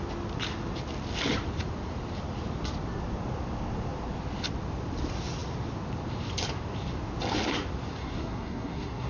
Årstad, Bergen, Norway - Working in the garden